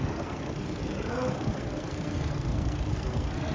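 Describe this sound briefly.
Outdoor street ambience on a pedestrian walkway: passers-by talking indistinctly over a steady low rumble.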